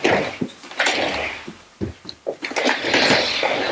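Classroom furniture being moved by hand: an upholstered ottoman shoved across carpet, giving two longer scraping rustles about a second and three seconds in, with scattered knocks and clicks.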